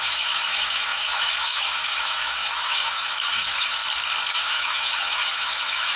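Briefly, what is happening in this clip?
Water of a homemade tabletop waterfall fountain falling in many thin streams and splashing steadily into its basin.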